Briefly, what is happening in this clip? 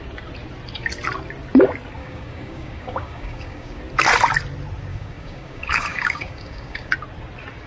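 Water dripping and small splashes at the side of a small boat on a river: a handful of separate drips and plops over a low steady background.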